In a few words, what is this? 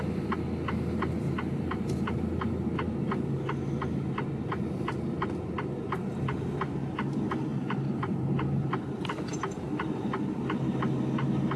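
turn signal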